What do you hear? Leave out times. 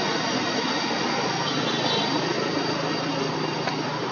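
A steady, loud outdoor drone.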